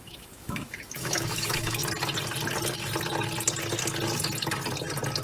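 Water draining out of a freshly removed plastic sink-trap U-bend into a plastic bucket. It starts about a second in as a steady trickle and stops just at the end.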